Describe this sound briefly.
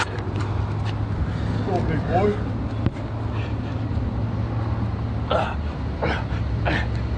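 A man breathing hard in short, sharp exhales or grunts through a set of push-ups, over a steady low hum.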